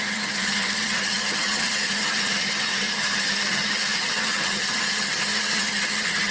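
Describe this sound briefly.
CNC router spindle running steadily with a straight bit facing a wooden board, a constant motor whine mixed with the hiss of the bit cutting.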